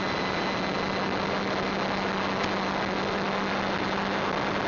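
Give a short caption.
Electric brushless motor and propeller of a Durafly Tundra RC plane humming steadily in flight, heard from the onboard camera over a constant rush of noise.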